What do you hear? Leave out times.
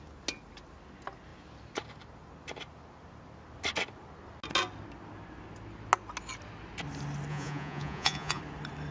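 Metal ladle and spoon clinking against an aluminium soup pot and china bowls: a series of separate sharp clinks.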